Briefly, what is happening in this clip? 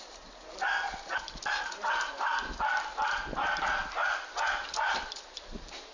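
Dogs barking during rough play.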